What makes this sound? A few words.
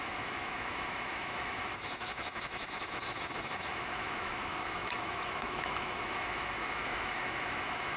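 hummingbird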